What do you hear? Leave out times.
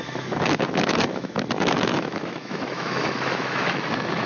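ATV engine running while driving on a dirt road.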